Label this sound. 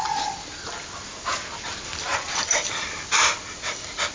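dog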